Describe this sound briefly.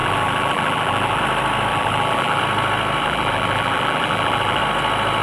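Belarus 510 tractor's diesel engine running steadily, driving a wheat thresher through its PTO shaft. A steady high whine rides over a low drone that throbs slowly and regularly.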